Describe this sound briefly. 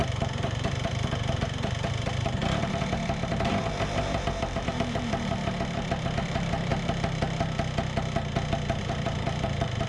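Vespa PX 177's two-stroke single-cylinder engine breathing through a Sito Plus exhaust, idling with a steady pulse.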